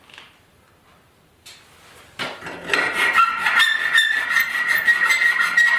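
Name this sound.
metal rasping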